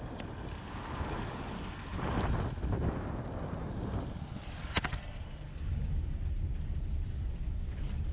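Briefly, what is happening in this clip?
Car driving on a wet road, heard from inside the cabin: a steady low rumble of engine and tyres, with swells of tyre hiss from the wet tarmac.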